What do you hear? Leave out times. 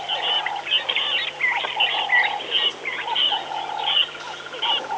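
Wild animal calls.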